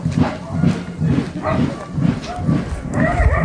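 Horses walking on a stone-paved road, their hooves thudding in a steady, even rhythm, with brief bits of a man's voice in the background.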